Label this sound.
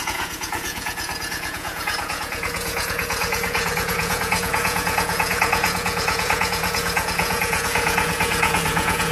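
engine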